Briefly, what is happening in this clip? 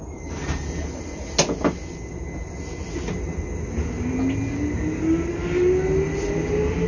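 Keikyu 1500 series electric train pulling away and accelerating, heard from just behind the driver's cab.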